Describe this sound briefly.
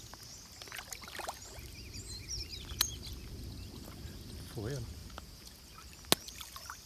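Pond water sloshing and lapping as large tambacu take floating bread at the surface.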